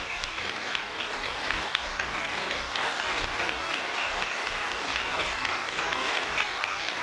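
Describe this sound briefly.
Large crowd applauding, many hands clapping in a steady, sustained ovation.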